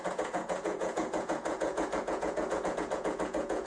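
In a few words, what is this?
spoon tapping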